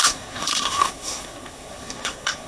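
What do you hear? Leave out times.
Small clicks, taps and light scraping of metal and plastic as a 2.5-inch hard drive in its metal caddy is handled and lined up with a laptop's drive bay.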